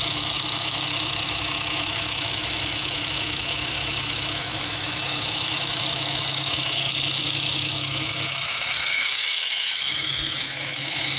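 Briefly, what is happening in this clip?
Small electric gear motor running steadily, its gear train whirring with a constant high-pitched whine as the output arm slowly turns.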